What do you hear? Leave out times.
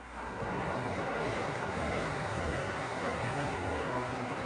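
Kintetsu limited express electric train approaching and passing close by at speed over a short steel girder bridge.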